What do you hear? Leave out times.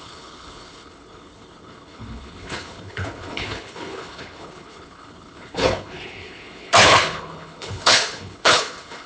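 Kitchen cupboard being opened and rummaged through: bottles and containers knock and clatter as they are moved about.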